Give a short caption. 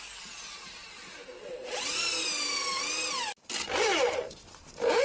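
Electric hand drill boring holes into a wooden board.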